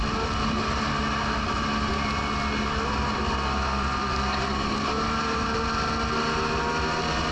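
Snowmobile engine running steadily under way, heard from aboard the sled, its pitch lifting slightly a little past halfway.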